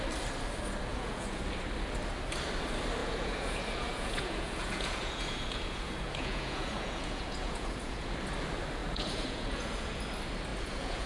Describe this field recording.
walking in the Station, From the station hall to the platform